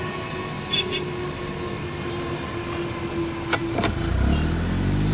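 Road traffic: vehicle engines running steadily, with a couple of sharp clicks, and a heavier engine sound swelling up about four seconds in.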